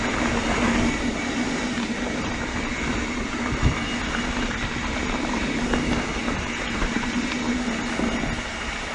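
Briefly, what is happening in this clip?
Santa Cruz Hightower C carbon full-suspension mountain bike riding down a dirt singletrack: continuous rolling and rattling noise from tyres and drivetrain over the ground, with frequent sharp knocks and clicks over bumps and roots.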